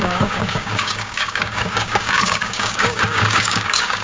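Live ba khia mangrove crabs being tipped from a plastic bucket into an aluminium pot. Their shells and claws make a rapid, irregular clatter of clicks and scrapes against the metal and against each other.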